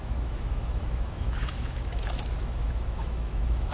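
A fishing rod swept sharply upward to set the hook on a bite, a quick swish just before the end, over a steady low rumble. A few brief clicks and rustles come around the middle.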